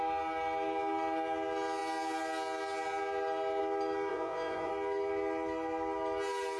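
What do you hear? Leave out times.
Diesel locomotive horn sounding long, nearly unbroken blasts.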